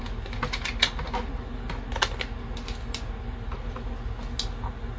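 Irregular light clicks and taps of hard plastic parts and wire leads being handled as a battery-management circuit board and its 3D-printed plastic bracket are fitted into a drone's battery bay, over a steady low hum.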